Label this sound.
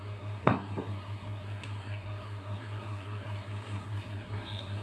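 bowl and hand-mixing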